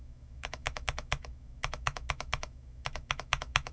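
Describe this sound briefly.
Typing on a Zuoya GMK81 75% mechanical keyboard with its stock Gateron Milky Yellow linear switches and PBT dye-sub Cherry-profile keycaps.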